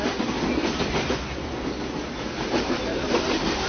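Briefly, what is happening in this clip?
Passenger train running along the line, heard from inside the carriage: a steady rumble with the wheels clacking over rail joints and points.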